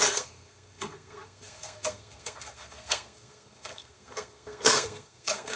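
Light metallic clicks and taps from the metal expansion-slot blanking plates at the back of a Dell Optiplex GX270 case being handled and slid back into place: about seven separate clicks, the loudest about four and a half seconds in.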